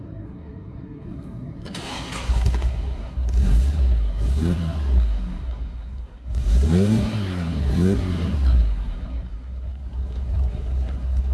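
Car engine cranked and starting about one and a half seconds in. It is revved in two short bursts, then settles into a steady idle. The spark plugs have just been cleaned to cure a misfire, and the owner finds it no longer misfiring.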